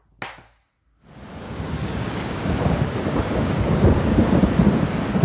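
Thunder rumbling over steady rain, swelling for about four seconds and then cutting off abruptly.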